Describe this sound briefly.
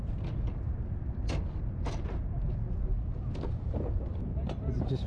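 Outdoor ambience of a busy field: a steady low rumble of wind on the microphone and the chatter of people nearby.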